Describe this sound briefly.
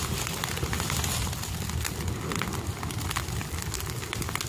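Pile of dry fallen leaves smouldering in a small bonfire, giving off faint, irregular sharp crackles and pops over a low hiss.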